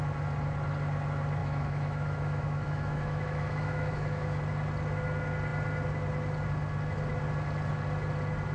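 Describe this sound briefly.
Tractor engine idling steadily.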